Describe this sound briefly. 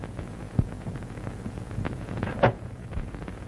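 A few dull knocks over the steady hiss of an old film soundtrack.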